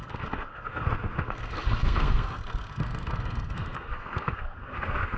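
Wind rumbling on the microphone, with rustle and clicks of handling as a Shimano Stella SW saltwater spinning reel is cranked.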